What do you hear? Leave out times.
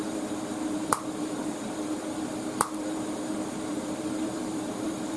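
Parweld XDI 201 TIG welder working steel to cast iron, a steady hum and hiss, with five sharp clicks or pops spread through it.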